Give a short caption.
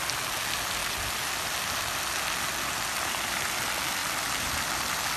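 Large fountain's water jets, a tall central spout and a ring of arcing jets, falling and splashing into the basin: a steady hiss of falling water.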